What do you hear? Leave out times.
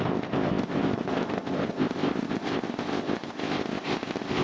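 Fireworks display: a dense, continuous barrage of rapid cracks and bangs, with no pauses.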